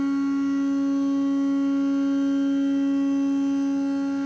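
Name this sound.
CNC router spindle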